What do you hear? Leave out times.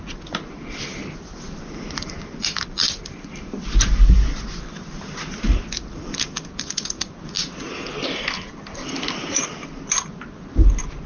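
Hands handling small assembly parts: scattered light clicks and plastic rustles of screws and a small parts bag, with a couple of dull bumps.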